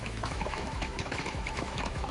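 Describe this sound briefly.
Hooves of saddled mules clip-clopping on a dirt-and-rock trail as a string of ridden mules walks past, in irregular knocks.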